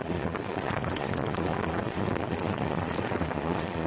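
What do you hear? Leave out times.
Wind buffeting the microphone, held out of the open door or window of a moving passenger train, over the train's steady running noise.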